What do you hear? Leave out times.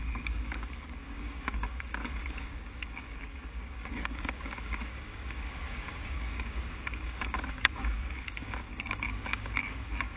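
Wind buffeting the microphone of a camera mounted on a hang glider in flight: a steady, heavy low rumble with scattered sharp ticks.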